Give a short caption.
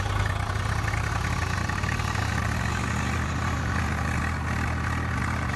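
Steady engine idle like a tractor's diesel, low and even, with no revving. It does not change when the picture cuts or the toys move, so it is an added engine sound, not the toys' small electric motors.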